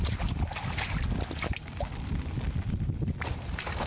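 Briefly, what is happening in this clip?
Wind buffeting the microphone in a steady low rumble, with scattered short splashes and knocks as a woven bamboo fish trap is lifted, dripping, out of shallow ditch water and handled over a bamboo basket.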